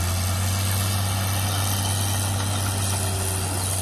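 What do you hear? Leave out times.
Heavy diesel engine of a loaded dump truck running with a steady low hum.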